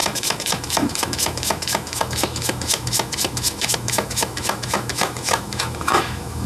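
Oracle card deck being shuffled by hand: a quick run of soft card flicks, about six a second, ending with one sharper snap about five and a half seconds in.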